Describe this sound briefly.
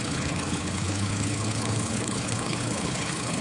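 An engine running steadily with a low hum.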